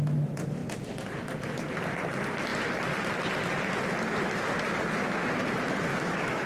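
Audience applauding: scattered claps at first, swelling into steady applause about one and a half seconds in.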